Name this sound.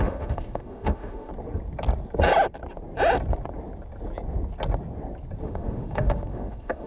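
footsteps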